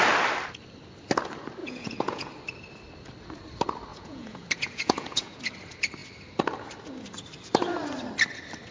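Crowd applause that cuts off about half a second in, then a tennis rally: racket strikes on the ball about once a second, several followed by a player's short grunt falling in pitch.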